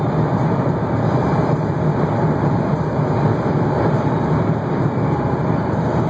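Steady in-cabin drone of a Jeep Grand Cherokee's 5.7 L Hemi V8 and road noise, cruising at highway speed at about 2,000 rpm. The Multi-Displacement System is engaged, so the engine is running on four of its eight cylinders.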